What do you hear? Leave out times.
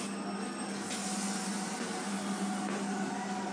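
A steady low machine hum with faint, slowly drifting high whining tones. A few short clicks and knocks are scattered through it.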